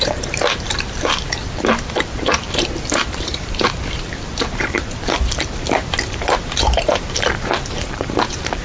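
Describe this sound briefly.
Close-up chewing of raw octopus tentacles: a dense, irregular run of sharp mouth clicks and smacks as the rubbery flesh is bitten and chewed.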